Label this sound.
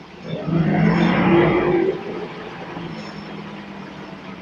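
bus engine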